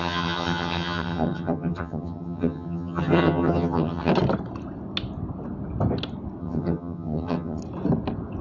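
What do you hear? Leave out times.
Water lapping and sloshing against a small boat's hull, with frequent light knocks and clicks of fishing gear being handled.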